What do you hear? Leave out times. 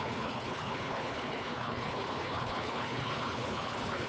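Heat-shrink tunnel running.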